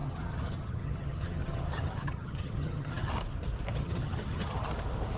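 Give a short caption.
Wind rumbling on the microphone, with a few faint knocks and scrapes as a surfskate rider kick-pushes and rolls across an asphalt court.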